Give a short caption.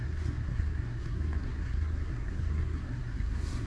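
A 4WD's diesel engine idling steadily, with an even low hum and no revving.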